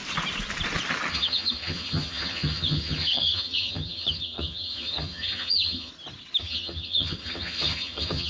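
Young chicks peeping: many short high cheeps, with a few louder ones about five and a half and six and a half seconds in, over scattered light ticks and rustles.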